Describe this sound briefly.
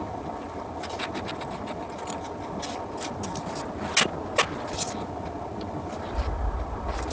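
Small metal parts, an Allen key and an aluminium regulator housing, handled on a bench mat: faint rustling and scraping.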